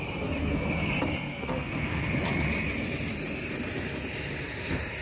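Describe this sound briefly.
Small steam locomotive passing close by.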